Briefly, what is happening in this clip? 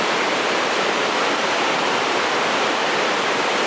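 Double-stack intermodal freight cars rolling across a steel trestle bridge: a continuous, even rush of wheel and rail noise with no horn or engine note.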